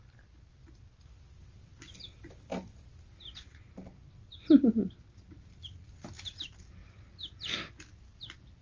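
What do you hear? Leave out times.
Brooder of five-day-old chicks: faint, scattered soft peeps and chirps.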